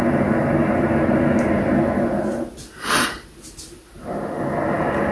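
Propane burner of a hot-air balloon firing in a long blast that cuts off about two seconds in. After a short hiss in the gap, it fires again about a second and a half later.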